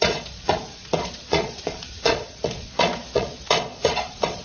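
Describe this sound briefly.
A metal spatula stirring grated coconut and garlic as they dry-roast in a nonstick frying pan: repeated scrapes and taps against the pan over a light sizzle.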